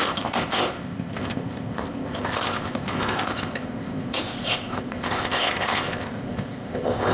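Cardboard box and clear plastic packaging tray being handled as a small plastic toy robot is taken out: scattered clicks and light knocks, one sharper click about half a second in.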